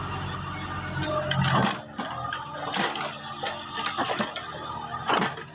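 Mini excavator running steadily. About two seconds in its low rumble drops away, leaving a lighter sound with scattered knocks.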